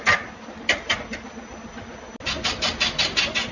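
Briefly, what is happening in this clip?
A turning tool cutting a piece of bamboo spinning on a wood lathe: a rapid, even clatter of ticks in runs broken by short pauses, over the lathe motor's steady hum.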